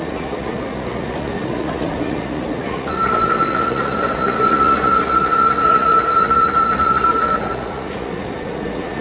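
Hankyu 7300 series train running, heard from inside the carriage: a steady rumble of wheels and car body. About three seconds in, a steady high-pitched squeal comes in and holds for about five seconds before fading.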